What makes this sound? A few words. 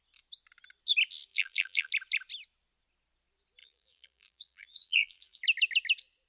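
songbird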